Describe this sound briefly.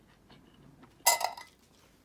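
Close-miked eating of ramen noodles and bean sprouts.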